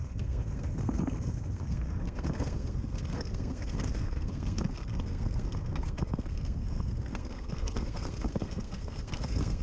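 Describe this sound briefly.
Mountain bike descending a downhill trail: wind rushing over the microphone, with a constant jumble of knocks and rattles from the bike over rough ground.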